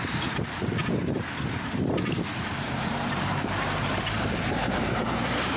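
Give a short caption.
Wind buffeting the microphone of a camera carried on a moving bicycle, over a steady rush of tyre and road noise on wet asphalt.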